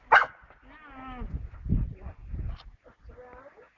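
A bull terrier vocalizing while it bounces on a trampoline: a sharp bark just after the start, then wavering whines, with low thuds from the trampoline mat in the middle.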